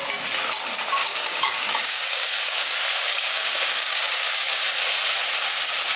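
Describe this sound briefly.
Whisked sour curd sizzling as it hits hot oil, ghee and spice paste in a kadai, while a wooden spatula stirs and scrapes it through.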